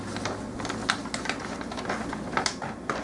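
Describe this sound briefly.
Plastic model-kit runners and parts clicking and rattling as they are handled and sorted, a scatter of light irregular clicks with a few sharper ones.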